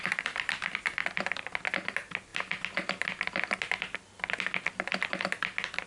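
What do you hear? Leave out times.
Fast typing on an Ajazz AK820 Pro mechanical keyboard with Ajazz Moon linear switches and stock keycaps: a dense, even clatter of keystrokes. For about the first two-thirds the board is stock; after a brief gap it carries hand-lubed switches and a two-layer tape mod.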